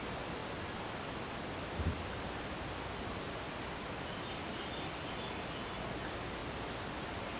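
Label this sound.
rooster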